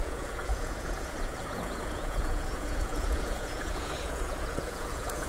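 Outdoor ambience: gusty wind rumbling on the microphone, with faint birdsong.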